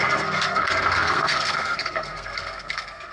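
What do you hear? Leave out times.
Rally-prepared Honda Civic heard from inside the cabin, coasting off the throttle with its engine falling to low revs, with many sharp clicks and rattles.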